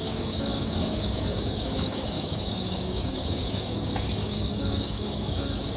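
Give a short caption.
A steady, loud, high-pitched insect chorus, a continuous shrill hiss, over a low rumble.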